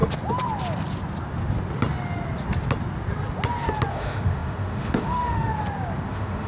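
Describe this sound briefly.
Basketball bouncing on an outdoor asphalt court during dribbling and layups.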